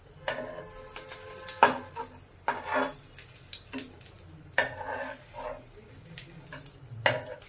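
Scattered clicks and knocks with wet, splashy noise: kitchen handling sounds during frying preparation.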